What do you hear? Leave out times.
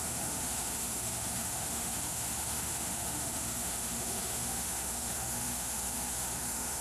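Tractor-powered wheat thresher running steadily. The tractor's diesel engine turns the threshing drum and belts through the PTO, giving an even engine hum under a constant hiss.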